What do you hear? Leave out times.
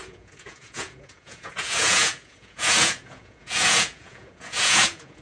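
Blue plastic tarp rustling and crinkling as it is shaken out and spread.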